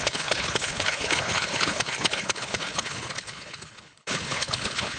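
Small vintage stationary engines running, among them a green Lister, with a busy, irregular clicking beat. The sound dips away about four seconds in and comes back as another engine runs.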